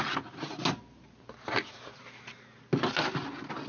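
Hanging file folders being pushed along the metal rails of a file cabinet drawer: a few short clicks and scrapes from their metal hooks and the folder stock. The loudest comes about a second in, and a cluster follows near the end.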